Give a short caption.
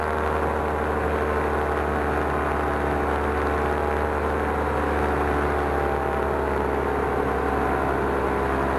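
Paramotor engine and propeller running steadily, its pitch wavering slightly as the throttle shifts.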